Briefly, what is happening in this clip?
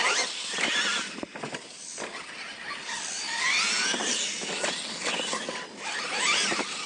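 Two Losi LMT radio-controlled monster trucks racing on dirt, their brushless electric motors and gear drivetrains whining up and down in pitch with the throttle over and over, with knocks from jumps and tyres churning the dirt.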